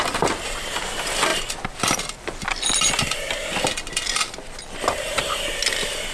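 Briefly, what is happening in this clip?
Firefighter's SCBA air pack and gear knocking, clinking and scraping as it is pushed through a breached wall. The hits and scrapes come irregularly, some with a brief metallic ring.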